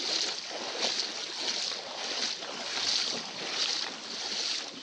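Shallow river water running over a stony bed, a steady rushing with a soft swell about every 0.7 seconds.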